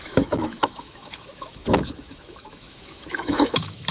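Kayak paddle strokes splashing in shallow river water, three strokes about a second and a half apart. The sound cuts off abruptly near the end.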